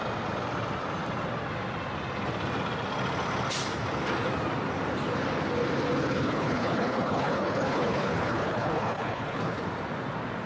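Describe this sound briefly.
Trucks driving past on a road.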